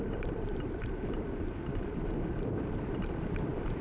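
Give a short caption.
Wind buffeting the microphone and road noise while riding a bicycle along a highway, with frequent short rattling clicks.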